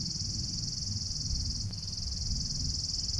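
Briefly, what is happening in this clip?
A steady, high-pitched insect trill with a rapid fine pulse.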